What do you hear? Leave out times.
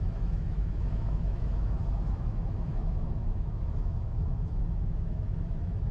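Car driving at low speed: a steady low rumble of engine and road noise heard from inside the cabin.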